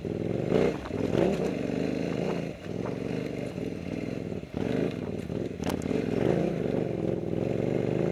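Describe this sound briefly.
KTM 950 Super Enduro's 942 cc V-twin engine running as the bike climbs rough singletrack.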